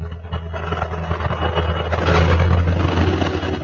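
A low motor hum with a rushing noise that builds to its loudest a little past halfway, then stops abruptly.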